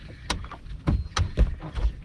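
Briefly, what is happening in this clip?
Irregular knocks and thumps on a bass boat's deck, about a dozen, as anglers move about and handle a landing net during the fight with a fish. They sound over a low steady rumble.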